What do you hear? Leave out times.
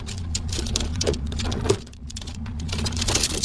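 A bundle of long thin metal rods clattering and rattling as it is handled and set among scrap in a pickup bed.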